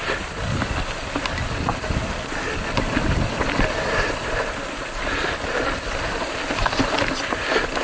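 Mountain bike rolling slowly over a rough grassy trail: irregular clicks, knocks and rattles from the bike as its tyres go over bumps and stones.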